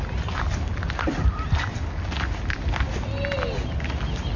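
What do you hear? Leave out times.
Footsteps of a person walking at an easy pace, a steady series of short crunches over a low wind rumble on the microphone. A few short, faint, curved calls, voices or birds, sound in the background.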